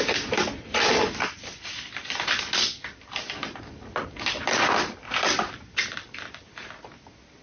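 A foil-lined plastic coffee bag crinkling and rustling in faint, irregular bursts as it is torn open and handled.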